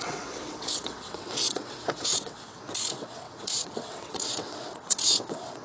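Hand ratchet with a 32 mm socket clicking in short bursts, about one a second, as it undoes the oil filter housing cap.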